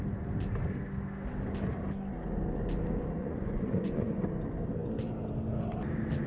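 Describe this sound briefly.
Longboard wheels rolling fast over asphalt.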